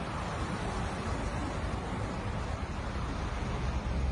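Steady road and wind noise from a car moving in heavy highway traffic.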